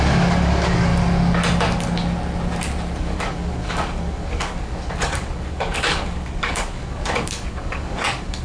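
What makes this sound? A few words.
bicycle derailleur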